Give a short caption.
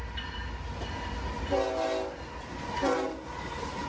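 BNSF double-stack intermodal freight train passing through a station: the diesel locomotive's air horn sounds as it approaches.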